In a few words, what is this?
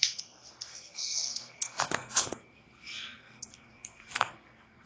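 clicks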